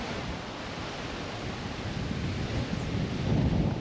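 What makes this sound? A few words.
wind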